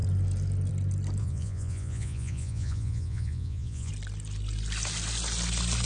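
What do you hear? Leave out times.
Water trickling and pouring.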